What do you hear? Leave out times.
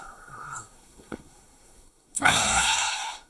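Close-miked eating: biting, chewing and crunching of fresh kimchi and green onion, with spoonfuls of beef-head soup.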